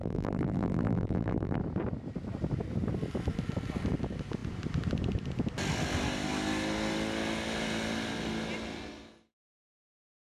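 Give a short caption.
Street sound of people talking and car traffic.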